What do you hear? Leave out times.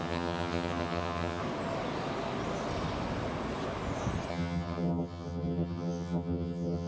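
Street traffic noise: road vehicles passing steadily.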